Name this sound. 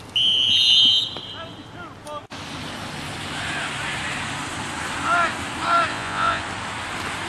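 whistle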